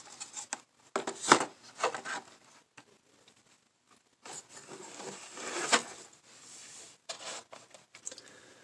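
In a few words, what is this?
cardboard box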